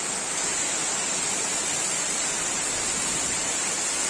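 Torrential rain pouring down, a steady, even hiss with no break.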